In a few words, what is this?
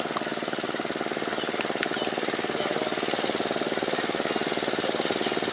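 boat engine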